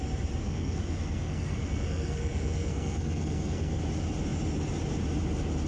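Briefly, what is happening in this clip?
Transnet Class 36-200 EMD diesel-electric locomotives running with a steady low rumble as they pull grain wagons past at close range.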